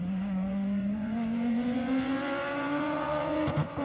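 Hill-climb race car's engine accelerating hard, its pitch rising steadily for nearly four seconds. Near the end it breaks off briefly and comes back lower as the car shifts up a gear.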